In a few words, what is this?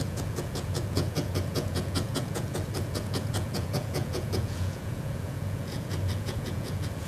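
felting needle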